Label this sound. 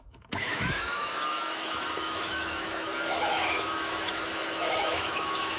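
vacuum cleaner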